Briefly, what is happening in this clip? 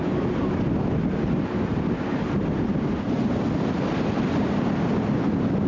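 Steady wind buffeting the microphone together with the rush of sea water along a ship's side, a low, even noise with no distinct events.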